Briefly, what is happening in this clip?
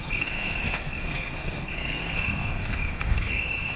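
Night-time insects, cricket-like, chirping.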